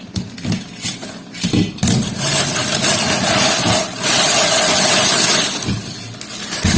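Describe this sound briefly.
Plastic shopping bags rustling and crinkling as they are opened and handled, in repeated bursts. A few dull knocks come in between.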